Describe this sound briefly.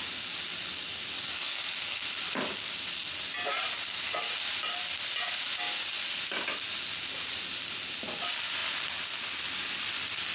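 Mushrooms sizzling steadily in oil in a skillet. Irregular sharp knocks run over the sizzle: a knife chopping green onions and bok choy on a wooden cutting board.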